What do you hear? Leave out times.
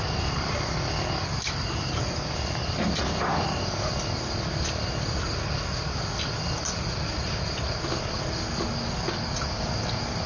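A steady chorus of crickets trilling at several high pitches. A few short sharp clicks and crunches break through now and then, from eating and a spoon against a clay pot.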